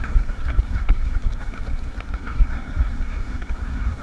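Wind buffeting a moving camera's microphone, a steady low rumble, with scattered clicks and rattles from travelling over a rough stony track and one sharper knock about a second in.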